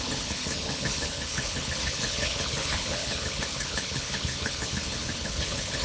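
Sliced onions sizzling steadily in hot oil in a stainless-steel wok while being stirred with a wooden spoon. The wok gives a brief metallic ring as it is knocked at the start and again near the end.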